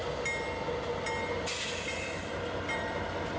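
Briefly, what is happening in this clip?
Locomotive air horn sounding a chord in four separate blasts, the last one longer, over the steady rumble and rattle of a passing train.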